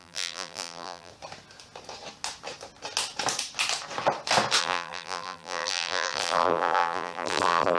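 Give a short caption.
Scissors cutting open a clear plastic blister pack, the stiff plastic crackling and snapping over and over as it is cut and handled.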